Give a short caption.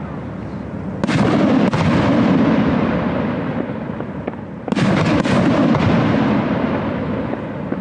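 Aerial firework shells bursting.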